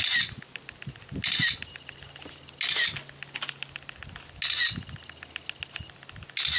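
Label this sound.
camera shutter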